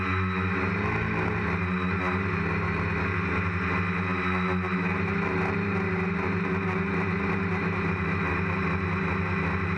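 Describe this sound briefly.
Quadcopter's electric motors and propellers running steadily in flight, heard from a camera mounted on the frame: a loud, even drone made of several steady tones.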